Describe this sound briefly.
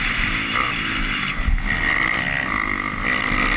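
250-class motocross bike engine heard on board, revving up and down over and over as it is ridden hard round the track.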